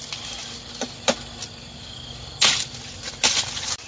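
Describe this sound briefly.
Sugarcane stalks being chopped with a blade.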